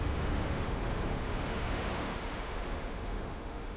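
Loud rushing noise that starts suddenly, swells toward the middle and eases off near the end.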